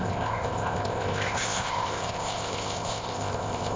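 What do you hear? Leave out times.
Seekh kababs sizzling as they shallow-fry in hot oil in a kadhai: a steady crackling hiss.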